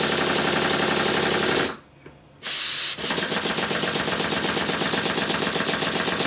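Stuart triple expansion model steam engine running fast on compressed air: a rapid, even stream of exhaust beats. It stops for about half a second about two seconds in, starts again, and stops near the end.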